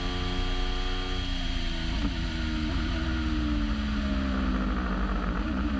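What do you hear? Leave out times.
Aprilia RSV4 V4 motorcycle engine in a Wolf Racing Thunder GB08 prototype race car, heard onboard as it is driven hard.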